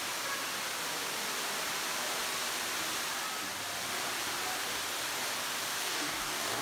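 Underground cave waterfall dropping about 90 feet into its pool: a steady, unbroken rush of falling water.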